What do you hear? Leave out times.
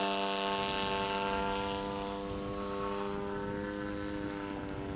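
Propeller and motor of an MXS aerobatic RC airplane in flight.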